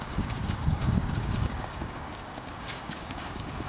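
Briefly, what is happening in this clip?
Hoofbeats of two mustangs, a mare and a gelding, going around together on the dirt footing of a round pen.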